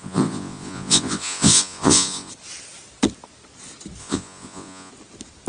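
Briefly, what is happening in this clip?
Ballpoint pen scratching across paper on a clipboard in short runs of strokes, with scattered sharp taps and clicks.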